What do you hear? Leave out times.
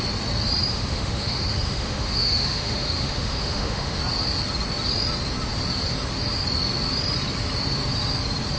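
A steady chorus of insects trilling, an evenly pulsing high-pitched sound, over a low background rumble.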